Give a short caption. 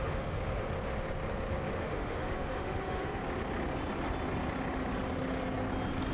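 Diesel engines of John Deere and Massey Ferguson tractors running steadily as they drive slowly one after another across a grass field, with a heavy steady low rumble.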